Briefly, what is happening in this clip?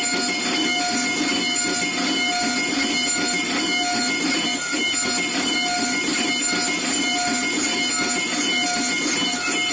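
Dental milling unit cutting a crown from a zirconia block: the spindle burs run under a water-coolant spray with a steady whine over a loud hiss.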